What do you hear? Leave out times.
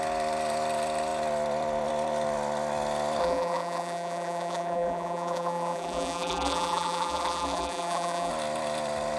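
Lawn edger fitted with a double blade, its motor running as it cuts a shallow trench through the lawn for cables.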